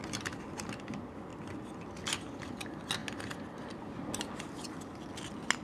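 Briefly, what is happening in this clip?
Plastic parts of a transforming VF-1A Valkyrie figure clicking and knocking as armour pieces are handled and fitted onto its legs.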